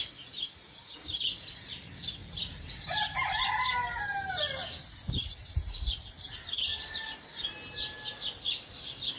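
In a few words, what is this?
rooster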